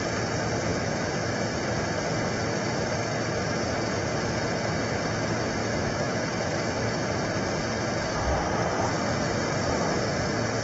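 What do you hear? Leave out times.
Heat gun running steadily, a constant blowing hiss of hot air and fan, heating a CPU pin pad to melt the solder for a replacement pin.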